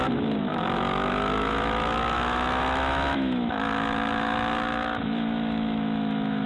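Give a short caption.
Kawasaki Ninja 250R parallel-twin motorcycle engine running at low speed.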